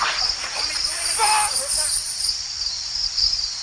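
Crickets chirping in a steady pulsing trill. A higher, brighter insect buzz joins about a second in and lasts about a second and a half, with a few brief chirping calls alongside.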